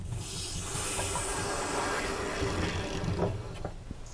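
Water hissing as the supply is opened to a Watts 909 1-inch reduced-pressure backflow assembly: a little initial spit as the assembly pressurizes, dying away about three and a half seconds in.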